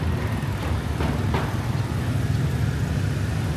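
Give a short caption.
Street ambience on a busy city street: a steady low traffic rumble, with a few faint short clicks.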